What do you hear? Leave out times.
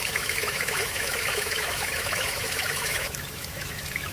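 A small woodland brook trickling and babbling over rocks.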